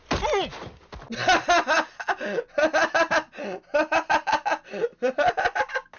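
A dull thunk with a short groan falling in pitch about half a second in, then a young man laughing hard in rapid bursts for several seconds.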